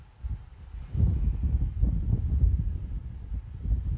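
Low rumbling handling noise on the microphone, like wind buffeting it, as a paracord-wrapped pine knife sheath is picked up and moved close to it. The noise builds about a second in.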